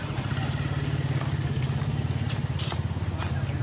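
Motorcycle engine idling steadily, a low rumble with a rapid even pulse, alongside voices.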